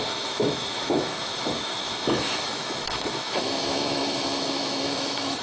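Soft muffled thuds about twice a second, then a sharp click a little past halfway. An AC servo motor, jogged from its drive's buttons, then runs for about two seconds with a steady hum and a faint high whine, and stops with a small click.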